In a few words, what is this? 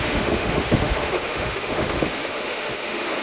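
wind noise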